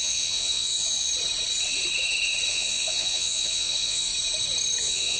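Night-time chorus of forest insects: several steady, high-pitched trills layered together, with shorter high calls swelling and fading over the top.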